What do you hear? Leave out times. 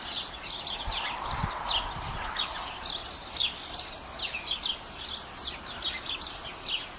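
Small songbirds chirping.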